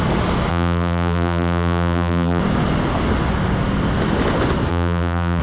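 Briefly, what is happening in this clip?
Riding a motorbike through heavy city traffic: a steady engine hum under a constant rush of wind and road noise.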